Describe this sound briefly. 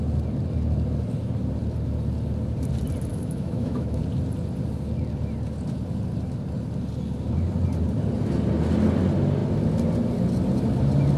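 Inside the cabin of a 1994 Hino U-RU2FTAB high-decker coach on the move.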